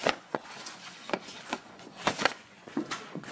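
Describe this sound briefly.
Hockey sticks (Bauer TotalOne NXG and Vapor APX composite sticks) shooting pucks off a plastic shooting pad: a string of sharp cracks and slaps at irregular intervals, with pucks clattering and scraping in between.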